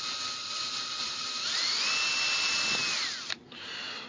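Cordless drill running at low speed as it reams a touch of material from a screw hole in a model plane's motor mount, so that a cross-threading bolt can line up. Its whine holds steady, steps up in pitch as it speeds up about one and a half seconds in, then winds down and stops about a second before the end, followed by a short knock.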